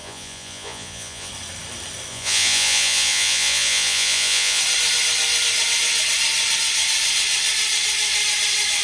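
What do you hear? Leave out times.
Road bike's drivetrain whirring quietly as the crank is spun by hand.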